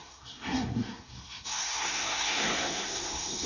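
A steady hiss that cuts in suddenly about one and a half seconds in and holds level, after a quieter stretch that opens with a short click.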